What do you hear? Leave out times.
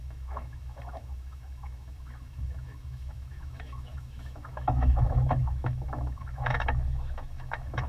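Steady low rumble aboard a small sailing yacht under way.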